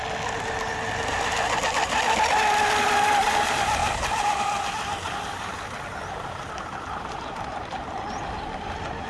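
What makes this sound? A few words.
RC boat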